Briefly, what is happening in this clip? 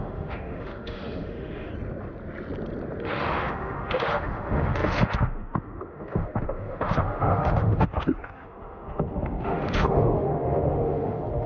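Surf breaking and water splashing against a fishing kayak as it is paddled out through the waves, with wind rumbling on the microphone. Several sharper splashes stand out over the steady wash.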